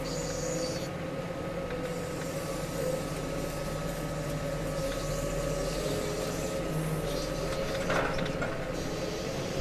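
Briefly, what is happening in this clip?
Case Maxxum 150 tractor's engine running steadily during ploughing, heard from inside the closed cab, with a steady whine over a low hum.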